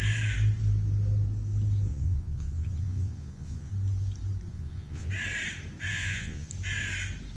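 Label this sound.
crow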